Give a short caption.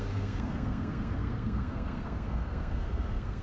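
City road traffic: cars passing, with a steady low rumble.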